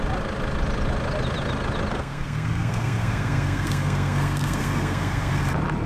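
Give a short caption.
Off-road vehicle driving slowly along a dirt forest track: the engine runs low and steady, with tyre and body noise over it.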